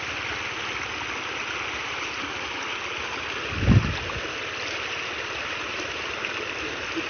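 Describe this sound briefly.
Creek water rushing steadily through a narrow gap in a brush-and-earth dam, pouring past a bamboo cage trap.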